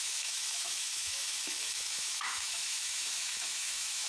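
Strips of carrot, green pepper, green beans and onion sizzling in oil in a frying pan while a spatula stirs them, with light scrapes and one louder knock of the spatula a little past halfway. The vegetables are being stir-fried for a few minutes before the sauces go in.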